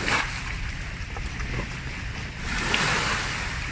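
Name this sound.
waves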